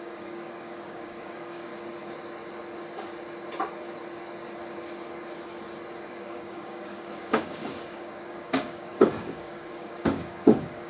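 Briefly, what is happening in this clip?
A steady hum runs throughout.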